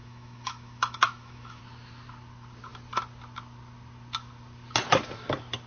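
Scattered small metallic clicks and taps as a screwdriver snugs down the little nuts on the rear studs of a tractor fuel gauge, with a quicker run of clicks near the end as the gauge is handled.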